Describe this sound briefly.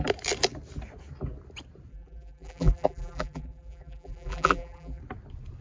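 A knife working through a raw goose on a wooden cutting board, with sharp knocks and clicks.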